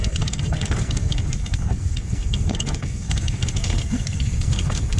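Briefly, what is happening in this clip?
Mountain bike riding down a rough dirt singletrack: a steady low rumble with dense rattling and clicking from the bike over the ground.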